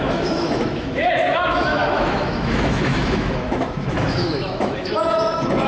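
Indoor football game in a sports hall: the ball being kicked and bouncing on the court, shoes squeaking on the floor, and two loud shouts from players, one about half a second in and one near the end, all echoing in the hall.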